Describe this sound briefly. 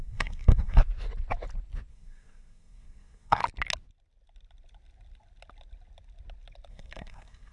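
Creek water splashing, sloshing and gurgling around a camera at the surface as it dips under and comes back up, with a muffled, dull underwater sound while it is submerged.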